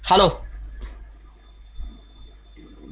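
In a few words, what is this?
sneeze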